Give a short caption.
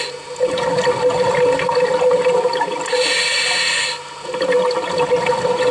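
Underwater recording of scuba regulator exhaust bubbles.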